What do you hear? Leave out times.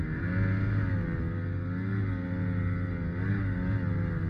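Ski-Doo Summit 850 snowmobile's two-stroke twin-cylinder engine running steadily under throttle. Its pitch rises and falls repeatedly as the rider works the throttle through deep snow.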